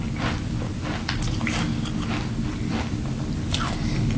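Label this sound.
chewing cereal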